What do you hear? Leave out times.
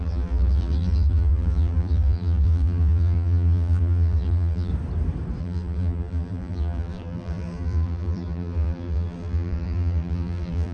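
City street ambience.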